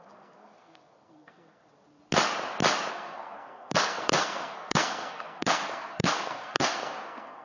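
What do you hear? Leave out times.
Semi-automatic pistol shots in strings.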